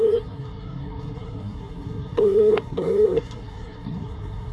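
British telephone ringback tone heard through a phone's loudspeaker while an outgoing call waits to be answered: the double "ring-ring" of two close steady tones, the end of one pair right at the start and one full pair a couple of seconds later.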